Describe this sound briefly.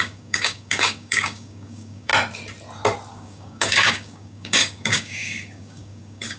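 A utensil scraping and clinking against a tray as mashed food is spooned and mixed on it.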